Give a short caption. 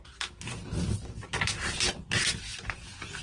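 Sheet of paper being folded in half and creased: a run of short rustles and sharp swipes as the fold is pressed flat with a card.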